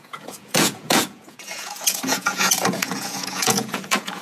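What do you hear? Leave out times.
A cordless framing nailer firing a quick series of sharp shots into wood framing lumber.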